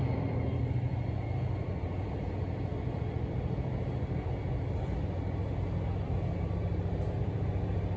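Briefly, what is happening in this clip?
ET122 diesel railcar heard from inside the passenger cabin, running at speed through a tunnel: a loud, steady rumble of engine, wheels and rails.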